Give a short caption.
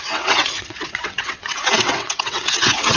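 Green 260 latex modelling balloon squeaking and rubbing in the hands as small bubbles are twisted and pinch-twisted into a chain.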